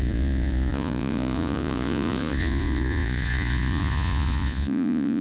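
Dirt bike engines revving and accelerating, the pitch rising in several pulls. Near the end the sound cuts abruptly to a steady, held engine note.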